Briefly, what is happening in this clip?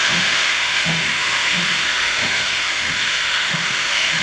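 Class 50 diesel locomotive's English Electric engine running with a steady whine as the locomotive pulls slowly away, over a hiss of steam.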